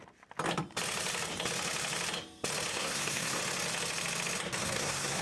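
Impact wrench hammering on the rear axle nut of a 2005 Chevy Equinox hub to break it loose: a short run about a second in, a brief pause, then a longer continuous rattle with one short break near the end.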